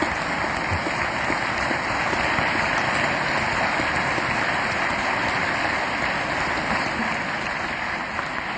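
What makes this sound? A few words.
applause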